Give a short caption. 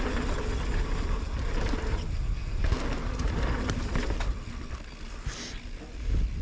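Mountain bike ridden along a dirt forest trail, heard from a GoPro mounted on the rider: a steady low rumble of tyres and frame with frequent knocks and rattles over bumps.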